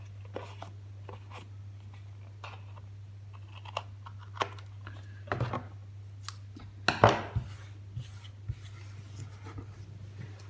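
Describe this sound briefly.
Small scissors snipping into scored black cardstock in short, irregular cuts, with the card rustling as it is handled.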